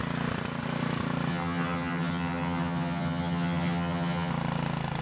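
Two-stage snowblower's engine running steadily as it is pushed through snow, a constant, even drone.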